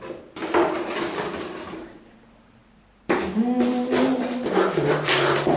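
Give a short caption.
A body shifting inside a clear plastic tube: bare skin rubbing and squeaking against the plastic, with knocks of limbs against it, in three bouts, the last with a short pitched squeak.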